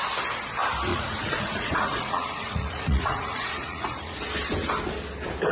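A tall cardboard appliance box being shuffled and slid along a tiled floor: a scraping hiss with a string of light knocks, and two louder knocks close together near the end.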